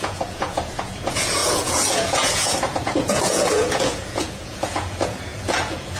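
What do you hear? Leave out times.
Metal spatula scraping and knocking against an aluminium kadai as thick, cooked-down semolina kichadi is stirred and turned, in irregular scrapes and clinks.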